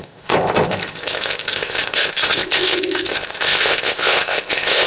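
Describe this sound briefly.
Cellophane-wrapped Donruss Optic basketball cello packs crinkling as they are lifted out of the box and handled, in long stretches broken by brief pauses.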